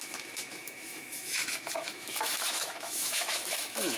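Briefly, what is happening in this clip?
Shrink-wrapped cardboard token sheets being handled and lifted out of a cardboard game box: plastic wrap crinkling, cardboard sliding and scraping, and irregular clicks and taps.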